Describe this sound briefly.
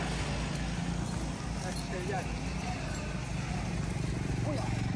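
A motor vehicle engine running steadily with a low rumble, with faint voices in the background.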